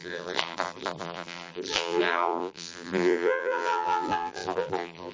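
Champagne bottle being opened: a sharp pop about two seconds in as the cork comes out, with laughter after it.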